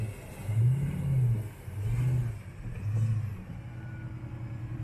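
Jeep Grand Cherokee engine revving up and down four times, about once a second, as the SUV climbs out of a river crossing onto the bank, then running steadily.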